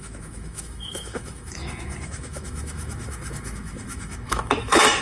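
Tombrown flour being sifted through a metal mesh sieve into a bowl: a faint, soft rustling of powder through the mesh. About four and a half seconds in there is a sharp knock, with a smaller one just before it.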